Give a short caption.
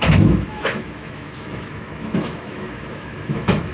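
Scattered knocks and bumps as a vacuum cleaner and its hose are handled.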